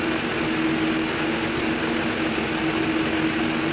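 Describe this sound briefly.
Steady machine hum: two low tones over an even hiss.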